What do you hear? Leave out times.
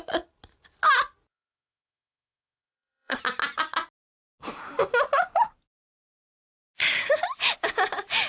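A woman laughing and giggling in a series of separate bursts of quick laugh pulses.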